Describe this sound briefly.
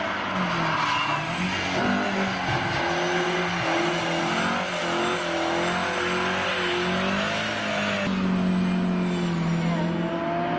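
Rally cars' engines revving hard as they drive past one after another, the pitch climbing in steps with each upshift and sweeping up and down as they accelerate and lift.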